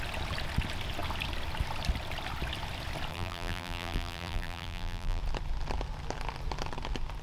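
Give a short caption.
Steady rain falling, with many fine drop impacts throughout.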